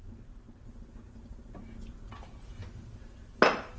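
A quiet room with a few faint handling clicks, then one loud, sharp clack of a hard object near the end.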